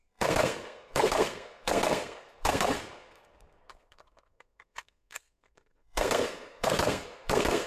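Rifle fire from a short AR-style rifle: four quick pairs of shots, then a pause of about three seconds with faint clicks as the magazine is changed, then three more pairs of shots.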